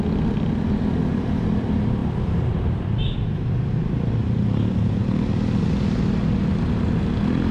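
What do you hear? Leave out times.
Motorcycle engine running steadily under way, heard with a low rumble of wind on an action camera's foam-covered built-in microphone.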